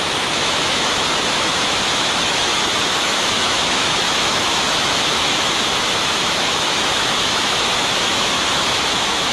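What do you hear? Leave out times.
Steady rushing noise of airflow and an L-39 Albatros jet's engine, picked up by a camera mounted outside on the wing during a formation landing and rollout.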